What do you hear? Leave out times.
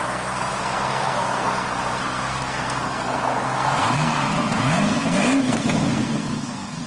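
Jaguar E-type's 5.3-litre V12 engine idling steadily.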